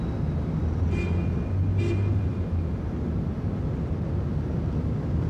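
City traffic ambience: a steady low rumble of road traffic, with two short high beeps about a second apart near the start.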